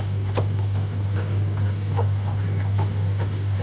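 Tabletop wet grinder running: a steady low motor hum as its stone rollers grind soaked red rice into dosa batter, with scattered light clicks.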